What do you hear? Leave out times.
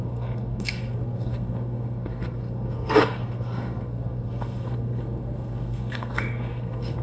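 Close-miked eating sounds: chewing, with scattered small clicks and crackles of crab shell being picked apart by hand.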